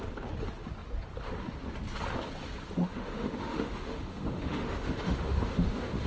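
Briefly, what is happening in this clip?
Wind on the microphone and water splashing as a wet cast net is hauled back aboard a small skiff, with a few sharp knocks early on.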